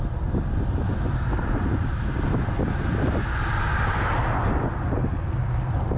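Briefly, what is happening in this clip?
Wind and road noise rumbling steadily on a handlebar-mounted camera's microphone on a moving road bicycle.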